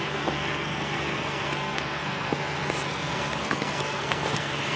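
Heavy rain pouring onto a paved road: a steady hiss with many small ticks of drops striking, over a steady low hum.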